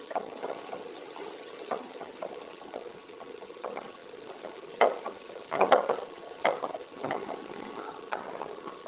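Pillar drill running with a faint steady hum while its bit cuts into metal, giving irregular scraping and clicking that grows louder about halfway through.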